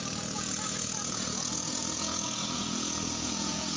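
Small 6.5 hp ketinting longtail boat engines running at a steady speed, an even engine drone with no change in pitch.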